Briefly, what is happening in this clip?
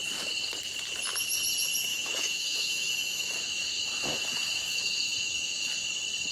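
Night insect chorus.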